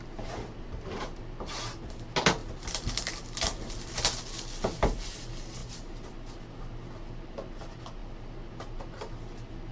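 Trading cards and a cardboard card box being handled on a tabletop: scattered light clicks, taps and rustles, the sharpest about two seconds in, over a low steady hum.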